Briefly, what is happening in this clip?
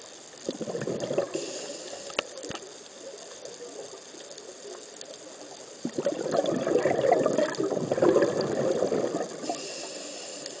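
Scuba diver breathing through a regulator, heard underwater.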